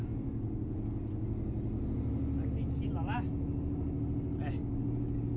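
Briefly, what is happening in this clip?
Diesel engine of a car-carrier semi truck running steadily as the truck drives, its pitch shifting slightly now and then.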